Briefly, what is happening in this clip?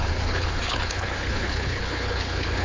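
Car engine idling steadily, a low hum.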